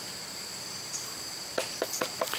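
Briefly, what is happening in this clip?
Steady high-pitched chorus of insects in the undergrowth.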